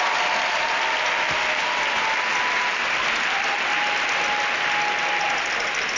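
Crowd applauding steadily, easing off near the end.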